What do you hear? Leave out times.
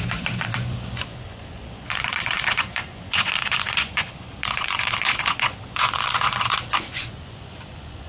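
Typing on an Akko ACR67 mechanical keyboard with a polycarbonate plate, foam and tempest mods, lubed and filmed JWK switches and doubleshot ABS keycaps, the keystrokes giving heavy popping sounds.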